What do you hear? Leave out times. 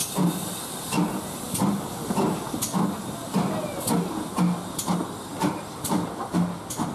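GWR Manor class 4-6-0 steam locomotive 'Dinmore Manor' getting under way.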